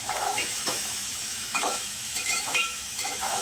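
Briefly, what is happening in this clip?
Chopped onions, capsicum and carrots frying in oil in an aluminium pan, with a steady sizzle.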